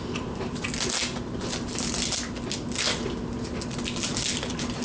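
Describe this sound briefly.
A mouthful of raw tomatillo being chewed, with faint soft clicks.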